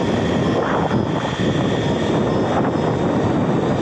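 HBX Destroyer RC car heard from its onboard camera while driving at speed on pavement: a steady rush of wind and tyre noise, with a thin, steady whine from the electric motor and gears.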